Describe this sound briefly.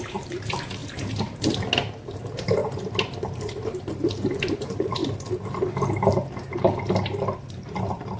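A kitchen tap runs into the sink, the stream splashing unevenly as a hand is held under it to feel whether the water has turned lukewarm yet.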